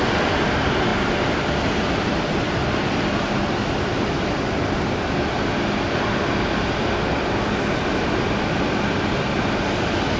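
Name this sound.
ambient noise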